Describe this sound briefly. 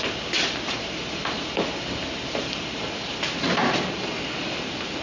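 Plastic kayak hull being pushed and rolled onto a small utility trailer over PVC-pipe-sleeved bars: irregular knocks and clunks over a low rolling rumble.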